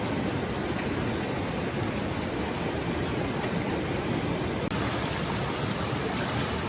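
Steady rush of a shallow rocky stream pouring over small cascades, with a momentary dropout about four and a half seconds in.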